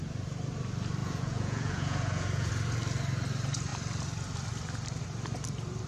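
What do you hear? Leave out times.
Motor vehicle engine running in the background as a steady low rumble.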